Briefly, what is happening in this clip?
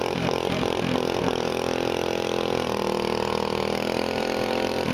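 Small garden tractor engine running hard under load as it drags a weight-transfer pulling sled, its pitch rising and falling as the load builds.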